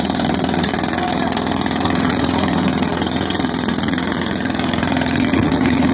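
Riding lawn mower engines idling steadily, their firing making a fast, even pulse.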